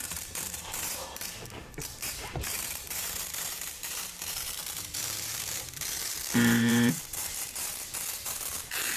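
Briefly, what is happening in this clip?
Green adhesive tape being slowly peeled off, crackling in a dense run of small clicks as it comes away.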